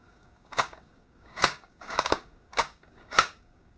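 Handling noise: sharp crackles and clicks, about six of them at uneven intervals, as an 1891 Carcano carbine is turned over on a sheet of bubble wrap.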